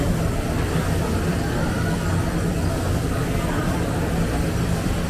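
Steady low mechanical drone of a large drum coffee roaster and its blowers running, with no change in level.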